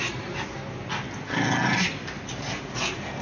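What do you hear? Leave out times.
Two Shih Tzus play-fighting on a bed: scuffling on the bedding and dog growls.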